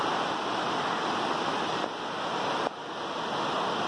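Steady hiss of heavy rain falling on the roof, an even wash of noise.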